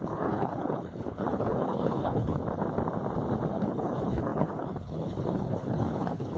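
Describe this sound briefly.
Steady wind buffeting on the microphone of a camera carried on a moving vehicle, with road noise underneath.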